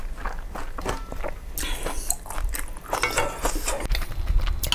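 Close-miked mukbang chewing of a mouthful of food, with many small wet mouth clicks, and a denser noisy stretch about two seconds in.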